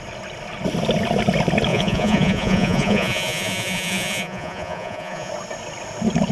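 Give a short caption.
Scuba diver breathing through a regulator, heard underwater.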